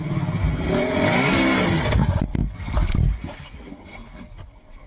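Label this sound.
ATV engine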